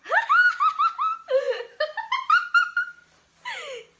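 A woman's high-pitched giggling in two runs of quick short notes, ending with a brief falling cry.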